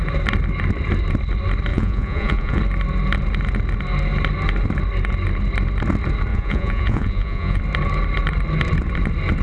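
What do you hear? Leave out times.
Segway personal transporter riding over a bumpy dirt forest track, heard from the rider's camera: a steady low rumble with wind noise on the microphone and a constant high whine.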